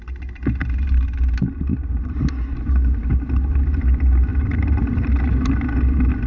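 A bicycle rolling over rough ground, heard through a camera mounted by the knobby rear tyre: a loud, steady deep rumble from the tyre and frame with sharp rattling knocks about once a second.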